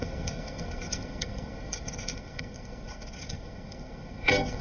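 Y-shaped vegetable peeler shaving thin slices off a raw peeled potato: faint repeated scraping strokes, with one sharp knock about four and a half seconds in.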